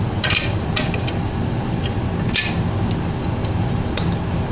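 Small metal hand tools (a socket wrench and its bits) being handled: four or five sharp, separate metallic clinks, the loudest about half a second and two and a half seconds in.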